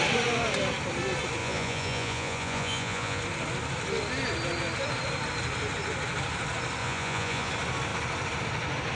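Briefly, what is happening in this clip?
Steady outdoor rumble of road traffic, with indistinct voices of people nearby.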